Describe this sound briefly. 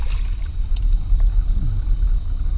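Small fishing boat under way.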